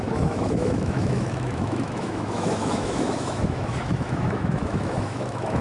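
Boat engine running with a steady low hum, under wind buffeting the microphone, with a stronger gust of hiss a little before the middle.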